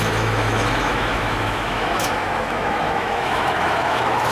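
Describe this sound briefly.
Food vending machine dispensing a selected item.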